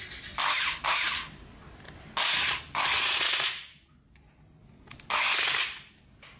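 Electric screwdriver running in five short bursts, driving the screws of a chainsaw's cord clamp home in a plastic housing.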